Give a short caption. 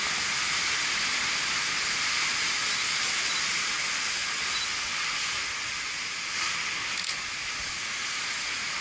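Ocean surf.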